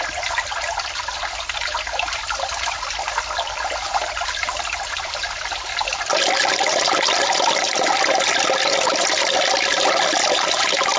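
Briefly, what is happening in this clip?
Steady rain with scattered sharp drips and taps.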